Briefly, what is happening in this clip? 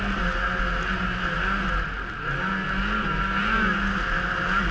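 Snowmobile engine running under throttle through deep snow.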